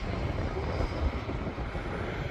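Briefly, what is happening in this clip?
Jet airliner engines running at an airport, a steady rush with an uneven low rumble underneath.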